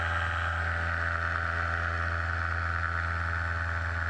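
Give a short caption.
Paramotor engine and propeller running at a steady throttle, a constant unchanging drone.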